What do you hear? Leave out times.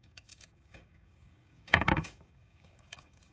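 Kitchen knife chopping green onions on a wooden cutting board.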